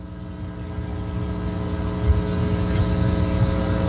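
A steady low-pitched tone with several overtones over a low rumble, slowly growing louder.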